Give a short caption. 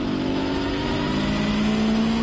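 Honda VFR800X Crossrunner's V4 engine on the move through bends. The pitch falls as it slows.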